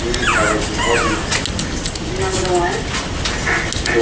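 Six-week-old yorkiepoo puppy whimpering: two high, falling whines in the first second or so. Two sharp clicks stand out, one in the middle and one near the end.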